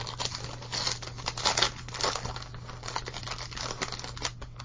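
Foil wrapper of a Magic: The Gathering booster pack crinkling and crackling as it is opened and the cards are pulled out. The crackling is dense and irregular and thins out near the end.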